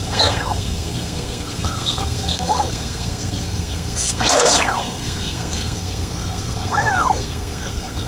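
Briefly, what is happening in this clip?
Birds calling: scattered short calls that sweep up and down in pitch.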